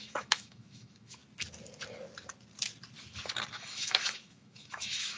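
Room noise of a quiet classroom: scattered small clicks and rustles, irregular and short, over a low steady hum.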